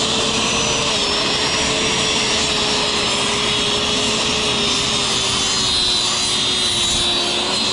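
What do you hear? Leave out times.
Angle grinder fitted with a sanding disc switching on and running steadily while power-sanding a spalted wood workpiece.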